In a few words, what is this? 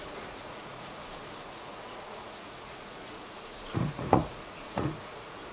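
gas mask breathing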